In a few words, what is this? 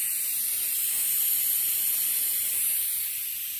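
vacuum tool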